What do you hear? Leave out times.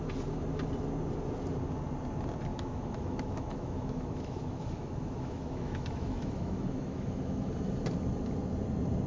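Steady road and engine rumble heard from inside a moving car, with a few faint clicks.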